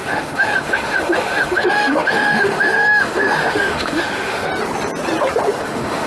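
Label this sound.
bird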